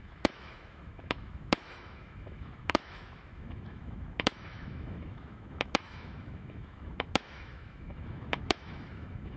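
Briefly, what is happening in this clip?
Celtic Fireworks Hyperglow firework cake firing shot after shot.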